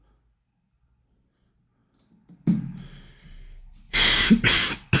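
A person's breath sounds: a sharp exhale about two and a half seconds in, then three short, loud breathy bursts in quick succession near the end.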